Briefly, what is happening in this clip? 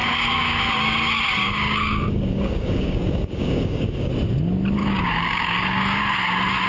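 Lexus SC400's V8 revving up and down through a drift, heard from inside the cabin.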